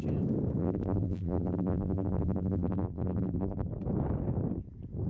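Wind buffeting the microphone, a dense low rumble that eases about five seconds in.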